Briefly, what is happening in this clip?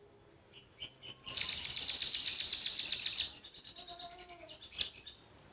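Velvet-fronted nuthatches, male and female, calling.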